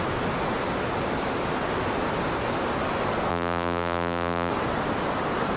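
A loud, steady, even hiss of noise with no pitch or rhythm in it.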